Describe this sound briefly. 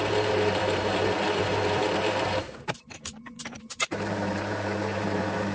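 Metal lathe running steadily, turning a small screw blank under flood coolant, with a constant motor hum.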